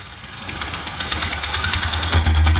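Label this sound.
motorbike engine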